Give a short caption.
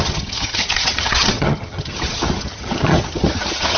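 Crinkling and rustling as a cardboard board game box is handled.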